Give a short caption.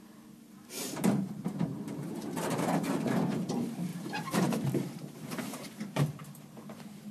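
Inside a moving Otis traction elevator car.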